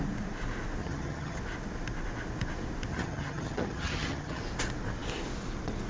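Light clicks and taps of a stylus on a pen tablet as numbers are handwritten, scattered irregularly and mostly in the second half, over a steady low microphone hum.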